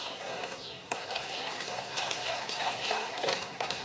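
Steel spoon stirring a wet mix of powdered sugar, ghee and water in a bowl: repeated scraping swishes with light clicks of the spoon against the bowl.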